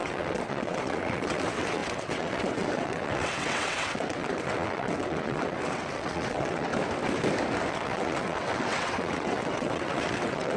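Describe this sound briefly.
Many consumer fireworks going off at once: a continuous dense crackle of firecrackers and rocket bangs.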